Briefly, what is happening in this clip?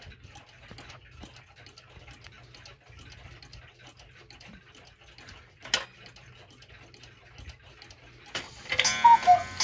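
Mechanical clocks ticking faintly and steadily.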